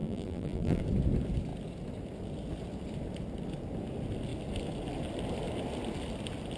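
Bicycle riding along a paved path: a steady rumble of tyres with wind noise on the GoPro's microphone and faint scattered clicks, and a louder rumble about half a second in.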